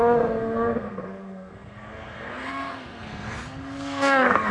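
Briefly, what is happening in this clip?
Snowmobile engines revving, their pitch swinging up and down again and again.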